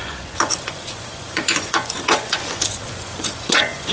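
A series of sharp metallic clicks and clinks from pliers and small parts against an Arctic Cat 250's transmission case as the speedometer drive is worked loose, the loudest click about three-quarters of the way in.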